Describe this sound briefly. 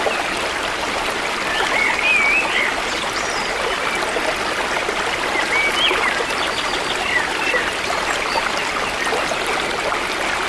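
Steady rush of running water, with short high chirps now and then.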